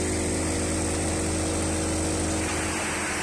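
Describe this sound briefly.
Diesel engine of a Ritlee 225 wood chipper running steadily.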